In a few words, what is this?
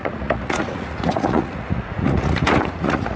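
wood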